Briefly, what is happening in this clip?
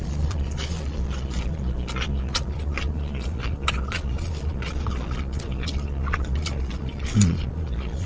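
Chewing and biting into soft sub sandwiches, with many small wet clicks and crackles, over a steady low hum.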